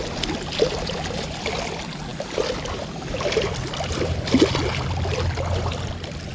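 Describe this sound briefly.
Wind rumbling and buffeting on the microphone, with small waves lapping over it.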